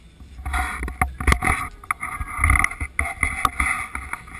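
Nylon fabric of a Coleman dome tent rustling and crinkling as it is handled, with several sharp knocks and taps mixed in. It starts under a second in and dies down near the end.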